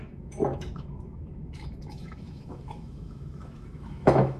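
Small, wet eating and drinking sounds at a table: sipping and swallowing. About four seconds in comes one louder, brief sound, such as a glass set down on the table.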